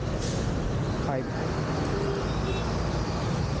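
Road traffic: a motor vehicle's engine running close by, a steady low rumble.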